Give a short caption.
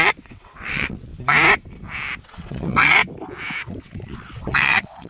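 Mouth-blown duck call worked by a hunter.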